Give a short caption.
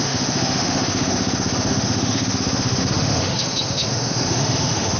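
A steady, high-pitched drone of insects, with a low rumble underneath.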